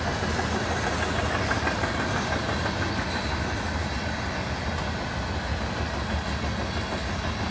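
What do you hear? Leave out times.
Freight train cars rolling past: a steady rumble of steel wheels on the rails from a long string of covered hoppers and mixed manifest cars.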